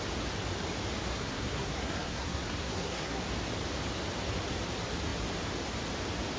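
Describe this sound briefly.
Steady rushing of a fast river current: an even hiss that does not change.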